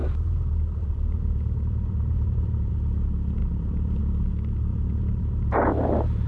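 Cessna 172's piston engine and propeller running steadily at low taxi power, heard as an even low drone through the cockpit headset intercom. A brief voice sound comes near the end.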